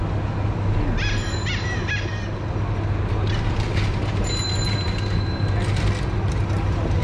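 Busy street ambience: a steady low hum of road traffic, with a few short high-pitched tones about half a second in and a steady high tone held for about a second near the middle.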